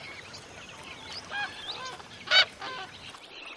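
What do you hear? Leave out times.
Brolga calling.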